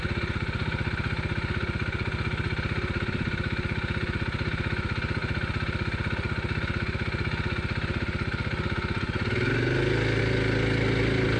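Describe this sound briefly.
Steady riding noise from an e-bike on the move: a broad rushing of wind and tyres under a constant motor hum.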